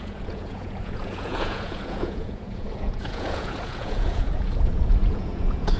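Wind buffeting the microphone over small waves lapping at the shore, the low wind rumble growing louder about two-thirds of the way in. A single sharp click near the end.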